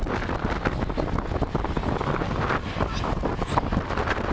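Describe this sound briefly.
Wind buffeting a phone's microphone: a loud, steady, low rumble with constant crackly gusts that covers everything else.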